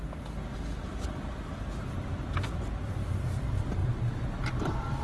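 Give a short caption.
Low, steady engine and road rumble heard inside a slowly moving car's cabin.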